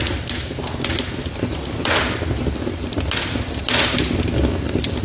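Wood fire crackling: logs burning with irregular sharp pops, a few of them trailing off in a brief hiss.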